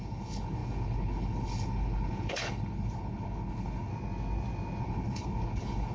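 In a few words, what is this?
knock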